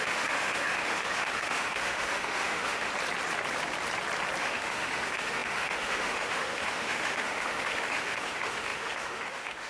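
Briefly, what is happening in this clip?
A large outdoor crowd applauding and cheering after an orchestral performance.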